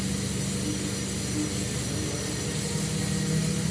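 A steady low mechanical hum that holds level throughout, with no knocks or other events.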